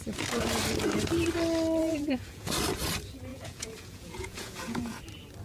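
Crumpled packing paper and plastic wrap rustling and crinkling as hands dig through a shipping box, loudest about half a second in and again about two and a half seconds in. A short held hum from a voice sounds between them.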